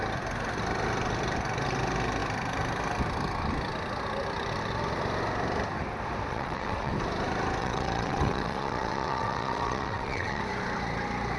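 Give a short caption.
Go-kart engine running hard, its pitch rising and falling again and again as the kart accelerates and slows through a lap.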